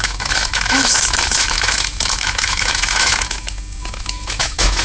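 Crinkly plastic packet being handled and squeezed, a dense rustling crinkle that thins out after a few seconds, with a single sharp knock near the end.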